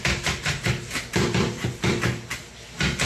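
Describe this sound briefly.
Kitchen knife chopping on a plastic cutting board.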